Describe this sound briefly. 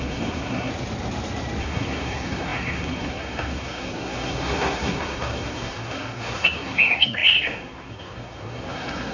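A caged crested songbird, a Cang Jambul, gives short bright chirping phrases.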